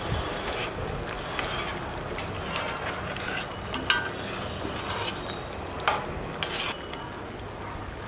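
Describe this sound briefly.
Chicken curry bubbling at a boil in a metal kadai, with a steady hiss.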